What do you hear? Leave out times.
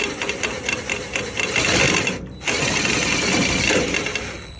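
DeWalt cordless driver running under load as it drives screws through a metal downspout strap into the house wall.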